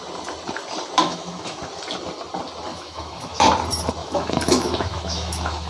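Steel ladle clinking and scraping against a nonstick kadai of thick curry, with scattered light knocks and one sharp clank about three and a half seconds in as the stirring starts. A low hum runs under the second half.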